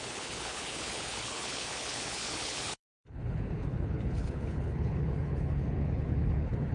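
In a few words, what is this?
hiss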